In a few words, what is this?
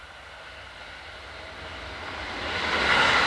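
electric train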